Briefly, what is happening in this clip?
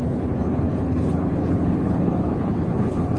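Steady road and engine drone heard from inside a car driving through a road tunnel.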